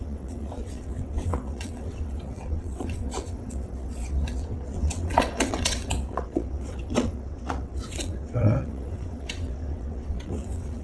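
Brass and wood camera parts handled and pressed together: the brass bellows frame worked into the wooden front standard, with small irregular clicks and rubbing. A low steady hum runs under it.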